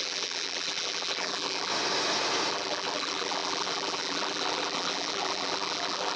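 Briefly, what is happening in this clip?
Ferry boat's engine running steadily under way, with a constant rushing noise and no change in pace.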